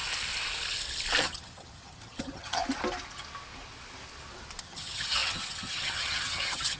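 Water pouring into a metal bowl of dried mushrooms and glass noodles to soak them, in two pours of about two seconds each, the second starting a little past halfway, with a few light knocks in between.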